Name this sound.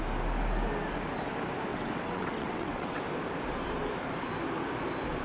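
wind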